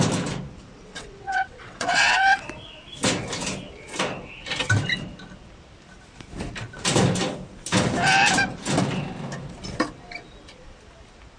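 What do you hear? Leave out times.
Rainbow lorikeets (Blue Mountain lorikeets) screeching: about a dozen short, harsh calls in clusters.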